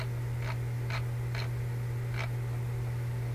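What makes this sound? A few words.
hum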